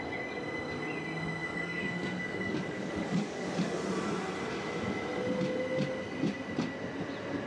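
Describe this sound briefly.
Class 377 Electrostar electric multiple unit pulling away, its traction motors whining and rising slowly in pitch as it gathers speed, over a steady high-pitched whine.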